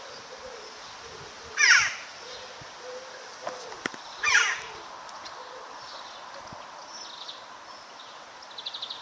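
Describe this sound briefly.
Western jackdaw calling: a series of short, sharp calls at irregular intervals over steady outdoor background noise.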